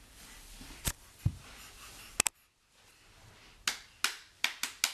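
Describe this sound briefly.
A toddler clambering up carpeted stairs, with a series of sharp taps and knocks.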